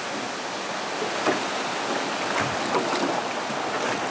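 Sea water sloshing and lapping at the side of a small boat, a steady wash with a few small, sharp splashes about one and a half and three seconds in. The sound cuts out for an instant near the end.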